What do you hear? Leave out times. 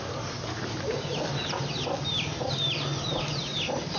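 Chickens clucking.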